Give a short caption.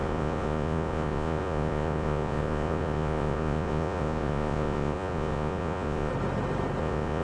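Diesel engine of a heavy crawler tractor running steadily under load while pulling a multi-furrow plough.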